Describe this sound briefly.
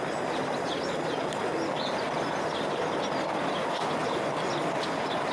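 Steady outdoor background noise with many short, high bird chirps scattered over it.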